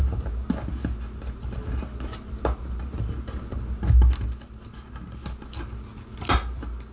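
Hands pressing and rubbing thin laser-cut wooden letters down onto a wooden sign so their double-sided adhesive tape bonds. There are low bumps of the board against the table, the loudest about four seconds in, and a few sharp wooden taps, one about three seconds in and one near the end.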